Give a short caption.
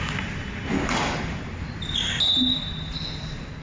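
Volleyball rally: irregular sharp slaps and thuds of the ball off players' hands and forearms and the court floor.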